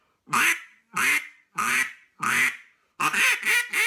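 Honey locust duck call blown in quacks: four long, separate quacks, then from about three seconds in a fast run of short quacks. The dense hardwood gives a crisp, loud tone that is a little harsh up close.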